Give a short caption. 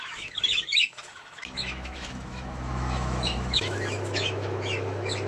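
A flock of budgerigars chattering and chirping, with many short high calls overlapping.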